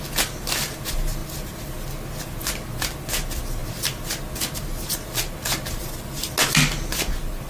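Tarot cards being shuffled and handled: a run of quick card clicks and flicks, with a sharper, louder snap near the end.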